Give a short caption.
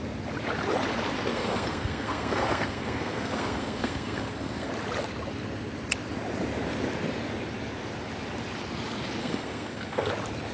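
Shallow sea water lapping and splashing, with wind on the microphone and a steady low hum underneath.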